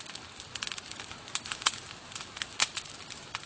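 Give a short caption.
Wood campfire crackling.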